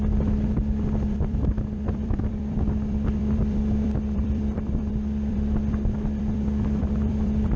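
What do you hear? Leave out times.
Mercury two-stroke outboard motor running steadily while the boat is underway, with wind buffeting the microphone.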